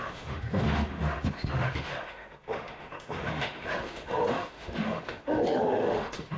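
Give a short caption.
Standard schnauzer growling and grumbling in short bursts.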